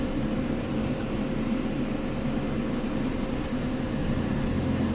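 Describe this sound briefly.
Steady interior noise of a car driving slowly: a constant hum over an even rush.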